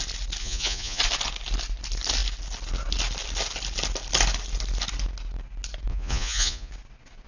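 Clear cellophane wrapper on a pack of football trading cards being torn and peeled off, crinkling and crackling, and stopping near the end.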